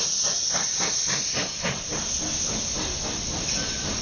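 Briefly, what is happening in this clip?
Steam locomotive 3801, a NSW C38 class Pacific, pulling away under load: a steady hiss of steam, with exhaust chuffs that quicken as the train gathers speed.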